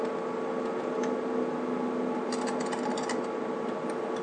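Keys being typed on a computer keyboard: a few single keystrokes, then a quick run of them about two and a half seconds in, entering a password at a login prompt. A steady hum of a few tones sits under the clicks.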